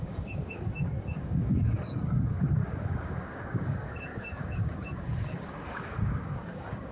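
A bird calling in two short runs of evenly spaced high pips, about four a second, over a low gusty rumble of wind on the microphone.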